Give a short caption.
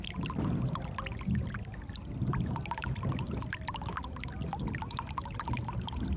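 Shallow water trickling and splashing over stones: a steady gurgle full of many small splashes.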